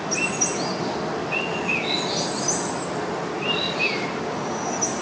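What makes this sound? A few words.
bird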